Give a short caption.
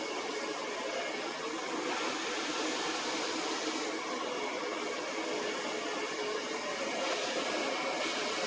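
Handheld hair dryer running steadily as hair is blow-dried straight over a brush; its rushing air grows louder in a few stretches.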